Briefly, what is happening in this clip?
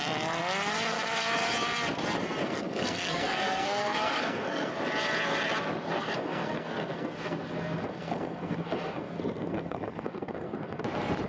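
Drift cars sliding through a corner: engines revving hard, rising and falling in pitch, with tyres squealing under wheelspin.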